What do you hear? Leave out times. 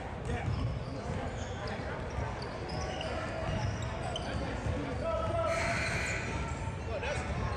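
A basketball bouncing on a hardwood gym floor during a game, with players and spectators talking throughout.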